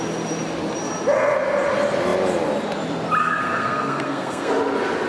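Dogs yipping and whining, several drawn-out pitched calls over the background of the show hall.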